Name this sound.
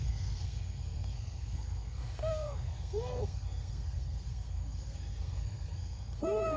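animal call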